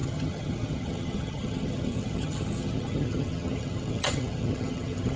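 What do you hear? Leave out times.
Steady low hum under a few short clicks and taps of a CPU liquid cooler's pump block and its mounting hardware being handled and seated on a motherboard.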